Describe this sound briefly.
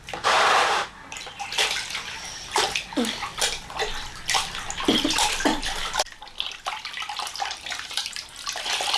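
Water splashing and pouring in irregular bursts, from washing a person by hand with water.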